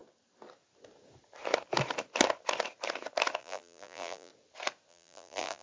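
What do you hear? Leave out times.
A well-used Dollar Tree Rubik's cube being turned quickly.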